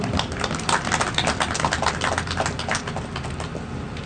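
A small crowd applauding with light, scattered hand claps that thin out near the end.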